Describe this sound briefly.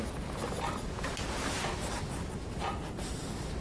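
Pencils scratching on paper as two people write, with scattered small taps and rustles of paper.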